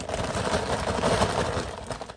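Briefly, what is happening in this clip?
Plastic bag of baby spinach crinkling and rustling as it is handled, shaken and the leaves pulled out of it.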